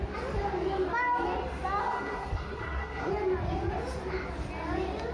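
Children's voices chattering and calling out at once, over a steady low hum.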